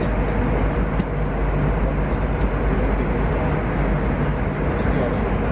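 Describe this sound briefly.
Steady cabin noise of an airliner in flight: a loud, even rush of engine and airflow with a deep rumble and a faint hum.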